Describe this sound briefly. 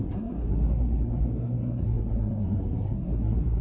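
Cabin noise inside a moving KMB double-decker bus.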